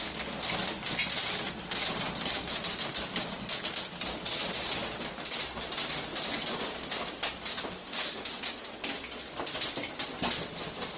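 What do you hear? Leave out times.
Hailstorm.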